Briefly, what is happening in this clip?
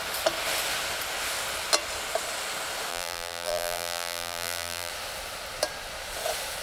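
Whole kul (Indian jujube) fruit sizzling as they fry in hot oil in a wok, a steady frying hiss, while being stirred, a metal spatula knocking against the pan now and then in scattered sharp clicks.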